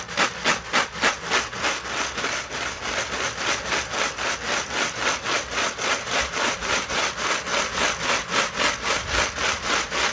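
Freshly cut PVC pipe rings rattling and scraping in a wire-mesh basket shaken back and forth, about four to five shakes a second, sifting off the plastic cutting chips. The shaking stops abruptly at the very end.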